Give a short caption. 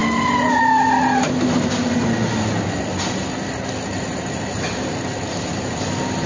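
Concrete pump truck running under load while pumping concrete.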